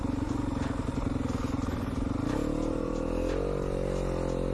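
Enduro dirt bike engine running at steady revs, then revving up about two and a half seconds in and holding at the higher revs.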